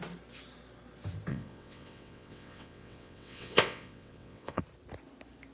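Handling noise: a few soft knocks and clicks, with one sharp click a little under three and a half seconds in and two more shortly after.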